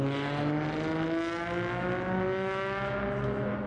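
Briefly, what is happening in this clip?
Electric train's traction motors whining as it accelerates: a layered whine that climbs steadily in pitch.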